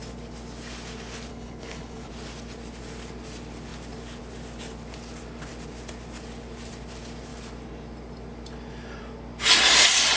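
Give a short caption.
Paper towel rubbed along a Kel-Tec P3AT's steel slide, a faint scrubbing over a steady low hum.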